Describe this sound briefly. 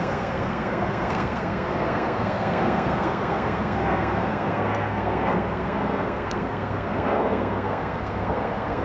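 Road traffic: cars driving past on a street.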